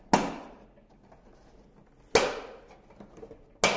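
Plastic radome clips on a PMP 450d dish antenna snapping into place as the radome is pressed on. Three loud, sharp clicks, one to two seconds apart, each dying away quickly.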